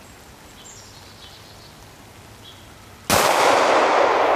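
Two 9mm pistol shots from a Buffalo Cartridge BRG9, about a second and a half apart near the end, each followed by a long echoing tail. Before them only faint outdoor background.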